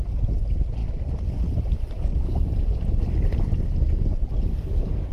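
Wind buffeting the camera's microphone: a loud, steady low rumble.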